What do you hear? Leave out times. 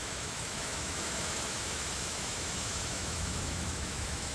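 Torrential rain pouring steadily in a severe thunderstorm, with a low rumble swelling now and then beneath it.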